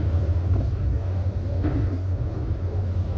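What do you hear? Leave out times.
MAN LE280B truck's diesel engine and drivetrain running steadily at highway cruise, a constant low drone with tyre noise from the wet road, heard from inside the cab.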